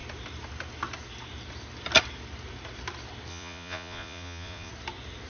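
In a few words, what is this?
room tone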